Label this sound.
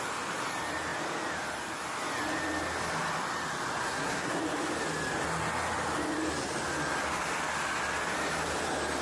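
vacuum cleaner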